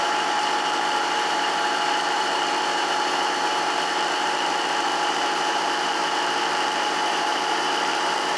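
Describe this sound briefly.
Homemade dual-rotor permanent-magnet motor with coil-driven rotors spinning at high speed, about 3,470 rpm, giving a steady, unchanging whine.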